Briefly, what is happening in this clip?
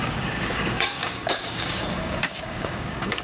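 Stunt scooter wheels rolling on concrete, with several sharp clacks of the scooter hitting the ground.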